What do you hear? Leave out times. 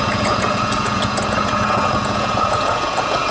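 Bench pillar drill press running, its bit drilling into a small wooden mould block.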